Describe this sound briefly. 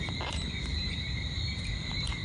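A steady insect chorus, a continuous high trill, with a few sharp clicks.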